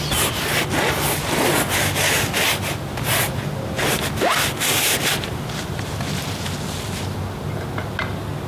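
Bristle brush dragging oil paint across a large canvas in a quick series of rough scrubbing strokes, which stop about halfway through. A single short sharp click near the end.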